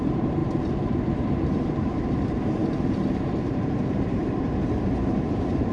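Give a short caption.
Steady road noise heard from inside a moving car: engine and tyre drone with a faint steady whine.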